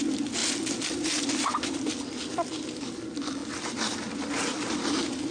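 Chickens scratching and pecking through dry leaf litter: an irregular patter of rustles and crunches, with a couple of short, soft chicken notes about one and a half and two and a half seconds in, over a steady low hum.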